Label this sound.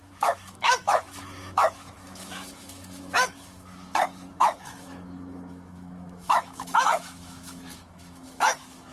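dog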